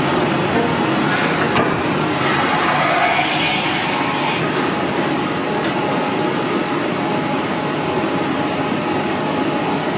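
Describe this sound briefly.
Steady hiss and rumble of a hydraulic forging press squeezing a glowing steel billet.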